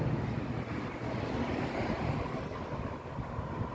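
Road traffic with wind on the microphone: a steady low rumble of engines and tyres, easing slightly near the end.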